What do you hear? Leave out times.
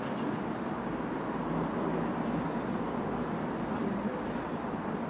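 Steady hum of city road traffic, an even wash of noise with no distinct events.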